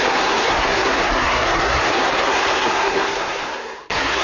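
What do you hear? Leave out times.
Shallow rocky stream running over stones, a steady rushing of water.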